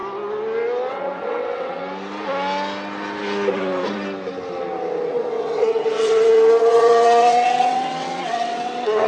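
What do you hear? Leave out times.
Renault E-Tech 19 turbocharged V6 hybrid power unit of a McLaren MCL34 Formula 1 car, revving up and down as the car brakes, shifts gears and accelerates through corners. Its pitch falls and rises several times, with sudden steps at the gear changes.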